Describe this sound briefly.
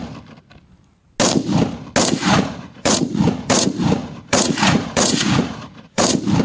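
Rifle firing nine shots in quick semi-automatic succession.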